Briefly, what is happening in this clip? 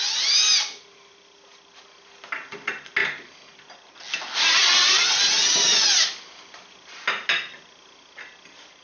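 Cordless drill running in bursts, its motor whine rising and falling with the trigger.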